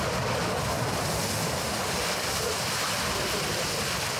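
Steady rush of wind and water, with wind buffeting the microphone.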